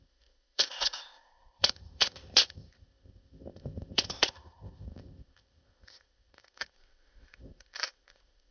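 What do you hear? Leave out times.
WE Glock 19 gas blowback airsoft pistol firing about eighteen shots in uneven strings.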